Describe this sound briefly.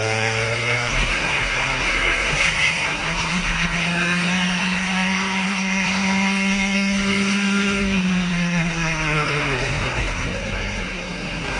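Go-kart engine heard from onboard at racing speed, its revs climbing along the straights and dropping back for the corners several times over.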